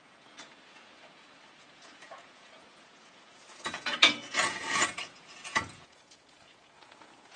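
Fired stoneware pots and bits of clay wadding on a kiln shelf clinking and scraping as they are handled. There is a quick cluster of hard ceramic clatter about four seconds in that lasts about two seconds, then a few single clicks.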